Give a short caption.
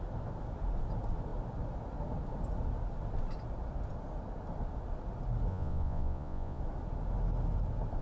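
Steady low rumble of road and engine noise inside a vehicle's cabin at highway speed, with a few faint ticks.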